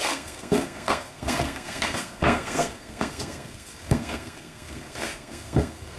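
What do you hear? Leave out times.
Hands kneading soft bread dough on a wooden cutting board.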